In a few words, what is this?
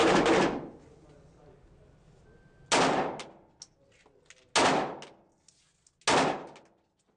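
pistol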